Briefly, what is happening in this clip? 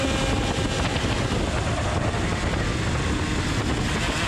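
IAME X30 125cc two-stroke kart engine running at racing speed. Its pitch climbs slowly through long stretches of acceleration and falls back sharply a couple of times as the revs drop.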